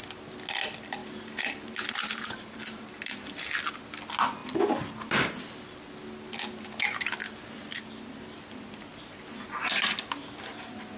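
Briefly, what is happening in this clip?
Eggs being cracked into a glass bowl: sharp taps and crunching of shell.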